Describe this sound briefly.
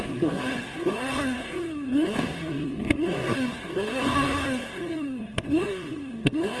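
Motorcycle engine revved over and over.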